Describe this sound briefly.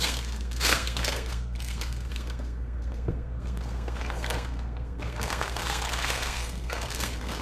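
Foil wrappers of Panini Score football hobby packs crinkling as they are torn open and the cards are pulled out. The crinkling comes in irregular bursts.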